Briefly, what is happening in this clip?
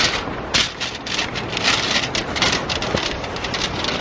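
Fillet knife cutting along a brown trout's backbone and ribs, the fish shifting on crinkling aluminium foil: irregular bouts of crackling and rustling.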